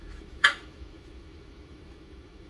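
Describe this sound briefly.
A few light, scattered clicks and taps from breather hose and fittings being handled around the engine.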